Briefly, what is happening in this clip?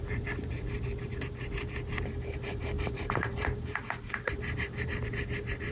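Sharpie permanent marker rubbing faintly on a glossy paper checklist as boxes are filled in.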